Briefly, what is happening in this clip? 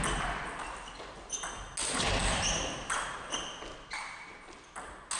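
Table tennis ball being struck back and forth in a long rally.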